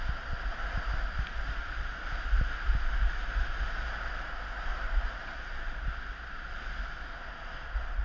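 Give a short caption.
Wind buffeting the microphone of an action camera worn by a skier on a downhill run, with a steady hiss of skis sliding over groomed snow.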